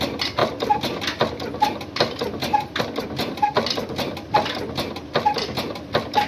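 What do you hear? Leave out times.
Old Ruston stationary diesel engine running steadily, an even repeating beat under a dense mechanical clatter.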